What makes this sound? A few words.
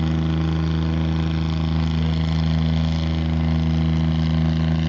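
tractor engine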